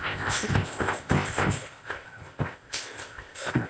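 An Australian cattle dog in rough play: irregular scuffling and knocks as it scrambles about, its paws and claws scrabbling on a rug and tile floor.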